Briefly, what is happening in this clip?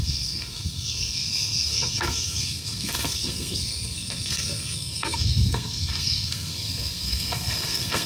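Insects trilling steadily in a high-pitched chorus, with a few short clicks and low bumps scattered through.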